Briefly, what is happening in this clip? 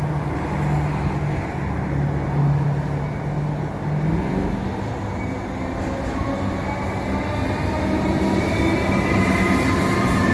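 Suburban electric train running along the tracks, with wheel-on-rail rumble and a motor whine that rises steadily in pitch as the train picks up speed.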